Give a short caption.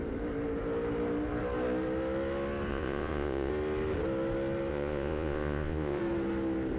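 Aprilia RSV4 Factory's V4 engine through an SC-Project CRT exhaust, heard on board at highway speed.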